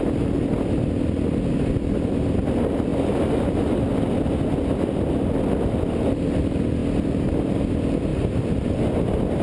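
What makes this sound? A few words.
motorcycle engine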